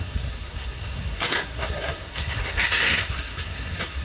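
A few light clicks and a brief rustle of small objects being picked up and handled on a desk, over a steady low hum.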